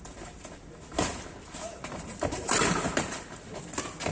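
Badminton rackets striking the shuttlecock during a doubles rally: four sharp smacks, the loudest a little past halfway, with two quicker hits after it.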